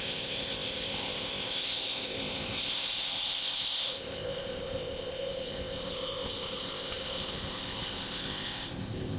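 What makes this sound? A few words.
power tool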